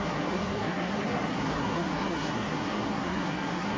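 A loud, steady engine-like drone with a constant low hum that does not change.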